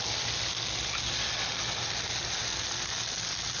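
Eggs, bacon and burgers frying on a Blackstone gas flat-top griddle: a steady sizzling hiss.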